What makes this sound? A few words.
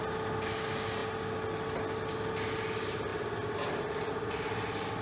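adhesive machine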